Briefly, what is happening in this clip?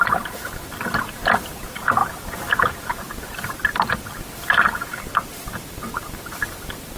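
Kayak paddling on the sea: irregular splashes and drips of water off the paddle blades, with small knocks and clicks.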